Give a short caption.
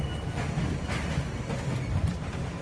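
R42 subway car running along elevated track, heard from inside the car.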